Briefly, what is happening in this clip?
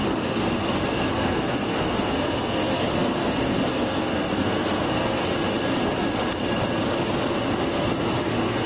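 PP woven-bag pelletizing line running: a loud, steady mechanical din from the extruder's electric drive motor and gearbox and the pellet cutter.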